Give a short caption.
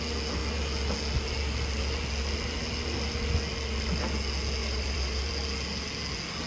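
Steady construction-site background noise: a low rumble with hiss and a few faint knocks.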